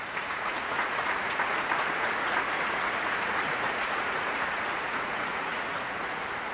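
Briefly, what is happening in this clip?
Congregation applauding.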